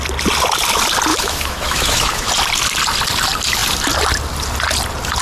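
River water trickling, with irregular small splashes from a small hooked trout being brought in at the surface.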